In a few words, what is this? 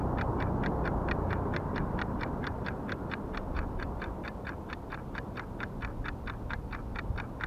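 ticking mechanism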